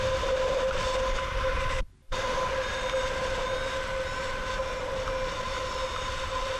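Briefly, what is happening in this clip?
Wind rushing over the microphone of a paraglider's camera in flight, a low buffeting rumble.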